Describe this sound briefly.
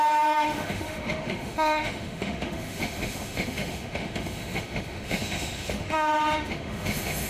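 A diesel locomotive's horn on a passing intercity train.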